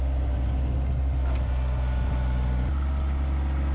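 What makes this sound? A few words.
tractor engine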